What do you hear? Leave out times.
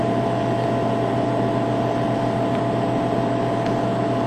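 Steady background hum with a few faint steady whining tones, like a fan or other running machine in a room.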